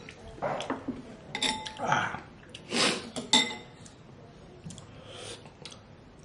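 Metal spoon and chopsticks clinking against a ceramic soup bowl, with two sharp ringing clinks about one and a half and three and a half seconds in, between slurping and eating noises.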